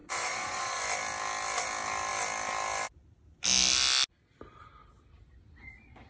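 T-blade electric hair trimmer running with a steady buzz for about three seconds. It stops, then buzzes again briefly and louder for about half a second.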